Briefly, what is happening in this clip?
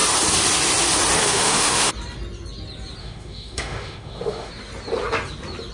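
Water spraying from a handheld sprayer hose onto a dog in a stainless-steel wash tub.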